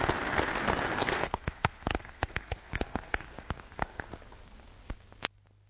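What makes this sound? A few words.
applause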